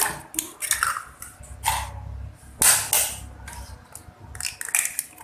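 Eggs being cracked with a metal spoon: a series of sharp taps and shell cracks, the loudest pair about two and a half seconds in, with more small cracks near the end.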